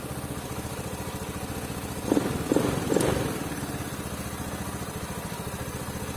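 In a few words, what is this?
scooter engine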